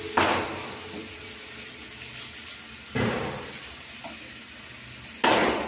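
Wooden spatula knocking and scraping in a non-stick frying pan of chicken pieces: three sudden knocks a couple of seconds apart, each fading quickly, over a faint steady hiss.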